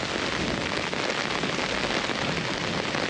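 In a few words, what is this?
rain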